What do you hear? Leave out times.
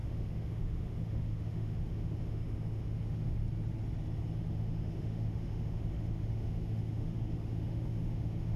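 Steady engine and road noise heard from inside a Dodge Ram pickup's cab while it cruises on a highway.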